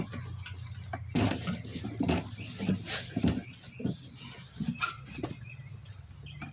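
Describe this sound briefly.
Gasoline being poured from a can into the fuel tank of a Husqvarna YTH22V46 riding mower.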